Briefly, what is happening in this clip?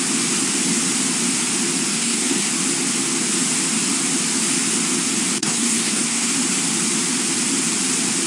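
Steady rushing of river water pouring over a low waterfall and through the rapids below it, an even, unbroken noise with no change.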